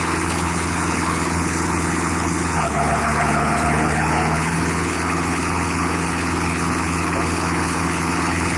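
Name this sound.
tractor engine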